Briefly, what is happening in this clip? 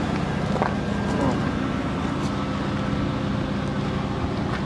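A 1989 Chevy C1500's swapped-in 350 V8 idling steadily.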